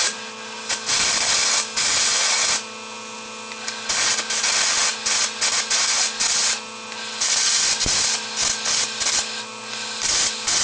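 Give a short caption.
Arc-air gouging: a carbon-electrode arc with a compressed-air jet blowing the molten weld out from around a roller's end plate, a loud steady hiss.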